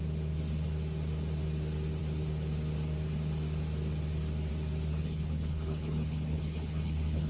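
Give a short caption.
Single-engine Cessna's piston engine and propeller running steadily in cruise, heard inside the cabin as a constant low drone.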